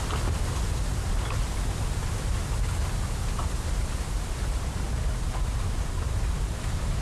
Bamboo grove in Tsuji, Rittō City, Shiga Prefecture, Japan - Wind in Bamboo
Wind passing through a small bamboo grove with some dry and fallen branches, aircraft and nearby traffic. Recorded with a Sony PCM-M10 recorder and two small omnidirectional microphones attached to either side of a backpack lying on the ground.
Tsuji, 八王子薬師堂, 13 March, ~15:00